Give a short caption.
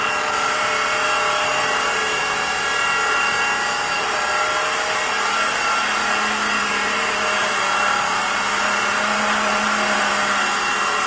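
Blade 120 SR micro electric RC helicopter hovering: a steady electric motor and gear whine with the rotor blades spinning, its pitch wavering a little as the throttle is worked to hold position.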